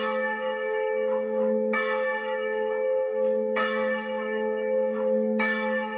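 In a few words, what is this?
church bell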